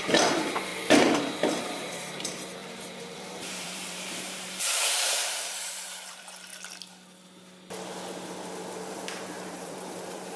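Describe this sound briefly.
Lumps of jaggery clattering into a metal pot.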